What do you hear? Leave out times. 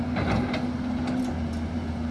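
Hyundai crawler excavator's diesel engine running steadily under digging load, with scattered sharp clanks and knocks as the bucket works the rocky soil.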